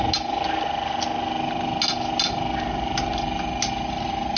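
Sharp metallic clicks, about seven spread irregularly, from a long-handled wrench and socket being worked on the cylinder head bolts of a Honda Civic engine. They sound over a steady high-pitched hum.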